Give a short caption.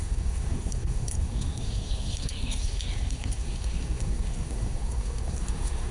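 Campfire crackling: irregular sharp pops and snaps from burning wood over a low steady rumble.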